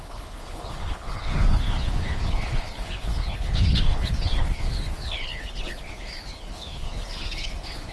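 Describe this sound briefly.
Outdoor rural ambience made up mostly of many small birds chirping and singing.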